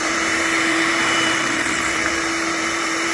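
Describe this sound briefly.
Electric hand mixer running steadily at one speed, its beaters whirring through thin vanilla pudding and milk.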